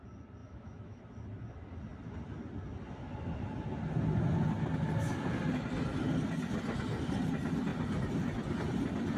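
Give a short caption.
Intermodal container freight train hauled by a Medway E494 electric locomotive passing through the station at speed.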